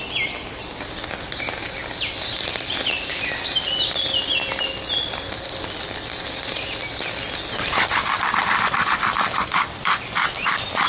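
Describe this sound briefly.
Iberico bellota pork presa sizzling on a hot cast-iron grill grate, a steady hiss with crackles as the fat renders.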